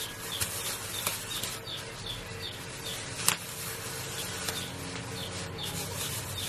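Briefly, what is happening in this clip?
Clear plastic shower cap crinkling and rustling as it is pulled and tucked over wet hair, with scattered sharp crackles.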